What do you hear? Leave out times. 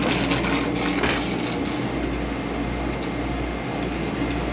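Laser engraver at work.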